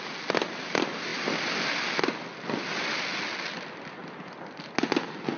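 Aerial firework shells bursting overhead in sharp, separate bangs, with a hissing crackle between them in the middle. A quick run of bangs comes near the end.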